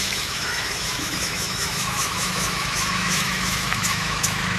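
Whole dry spices (coriander seeds, dried red chillies, pepper, cumin, fennel) poured from a steel pan into a steel mixer-grinder jar, a continuous pour of seeds into metal, with a couple of sharp clicks near the end. A steady low hum runs underneath.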